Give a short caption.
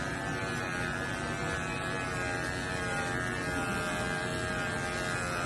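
Corded electric pet hair clippers running with a steady buzz as they shear through a dog's thick fur.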